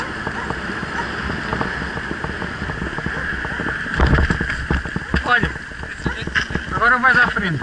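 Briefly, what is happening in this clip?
Mountain bike rolling along a paved lane: steady road noise and rattling of the bike.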